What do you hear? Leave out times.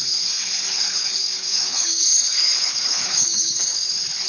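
HK450 Pro electric RC helicopter in flight, its Align 430L brushless motor and rotor giving a high whine over a lower buzz.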